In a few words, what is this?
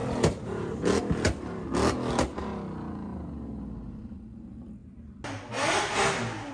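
car engine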